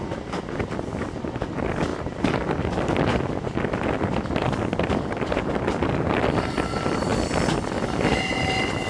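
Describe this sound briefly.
High Speed Train running round a tight curve, heard from a coach window just behind class 43 power car 43166: steady engine, wheel-on-rail and wind noise.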